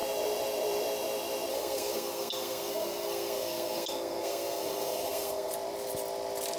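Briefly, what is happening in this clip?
A patient monitor's built-in strip-chart printer running steadily as it feeds out an ECG strip, a steady whine with a few faint ticks.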